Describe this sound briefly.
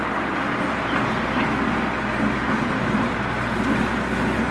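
Compact tractor's engine running steadily under load while its rear-mounted mower cuts tall grass and brush, with a constant hum and no changes in speed.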